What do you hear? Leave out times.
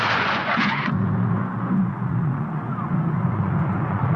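Engine of an open military car revving up and down as it is driven hard.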